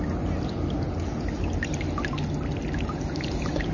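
Shallow river water trickling and lapping around someone sitting in it, with small scattered drips and splashes as hands work in the water.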